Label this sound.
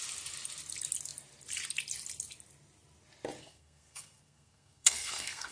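spatula stirring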